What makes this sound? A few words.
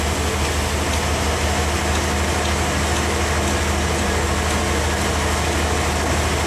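sawmill machinery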